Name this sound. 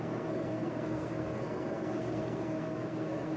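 hum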